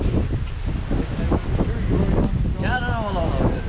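Wind buffeting the microphone, with one drawn-out, high-pitched cat meow about three seconds in.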